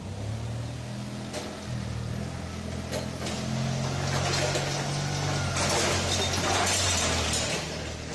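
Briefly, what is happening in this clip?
Forklift engine running, its pitch rising and falling as the lift works.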